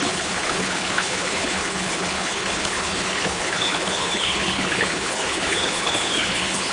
Recorded with a pair of DPA 4060s into an H6 Handy Recorder